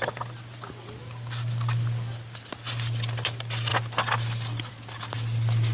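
Paper handling: a cheque book's envelope and pages being slid and flipped, with scattered short rustles and sharp clicks, the sharpest about halfway through. A steady low hum runs underneath.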